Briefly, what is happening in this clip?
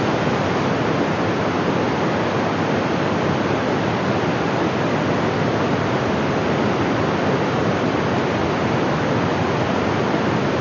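Steady, even rushing noise that does not change in level or character.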